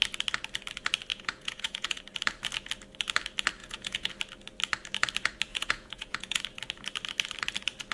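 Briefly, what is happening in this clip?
Typing on a Charon mechanical keyboard with Banana Split linear switches on an FR4 plate, no foam: a fast, steady stream of keystroke clacks.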